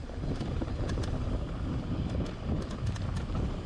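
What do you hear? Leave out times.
Mountain bike being ridden along a dirt trail and picking up speed.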